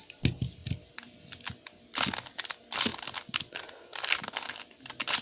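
A plastic 3x3 Rubik's cube turned by hand, its layers sliding and snapping into place in a series of short scraping clicks about a second apart. The turns test corner cutting, a face turned while another layer is out of line.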